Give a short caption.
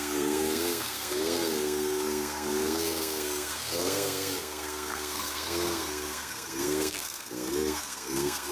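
Kawasaki TJ45 backpack brush cutter's two-stroke engine running and revving up and down as the throttle is worked.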